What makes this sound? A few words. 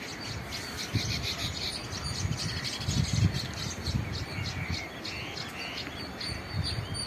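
weaver bird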